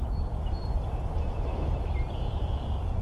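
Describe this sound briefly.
Steady low rumble of wind on the microphone over open water.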